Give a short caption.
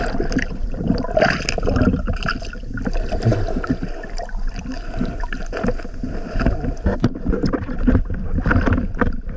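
Muffled water noise heard through an underwater camera housing: dense sloshing and bubbling with many irregular sharp clicks and knocks from a diver swimming and handling a spear.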